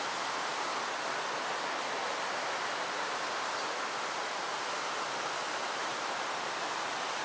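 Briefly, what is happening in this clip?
Steady rushing outdoor background noise.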